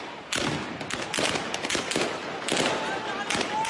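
Raw protest-clash audio: a shouting crowd with many sharp cracks of shots, several a second, in rapid irregular succession.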